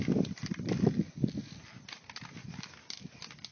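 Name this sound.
spray can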